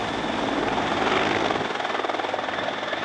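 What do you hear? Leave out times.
Rescue helicopter lifting off and climbing away overhead.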